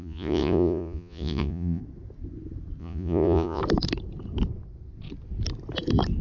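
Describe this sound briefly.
Muffled underwater water noise picked up by a camera in its housing while a swimmer moves with a speargun.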